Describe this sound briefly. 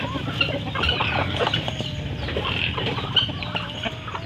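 A flock of free-range chickens clucking while they feed on scattered grain, with many short calls overlapping.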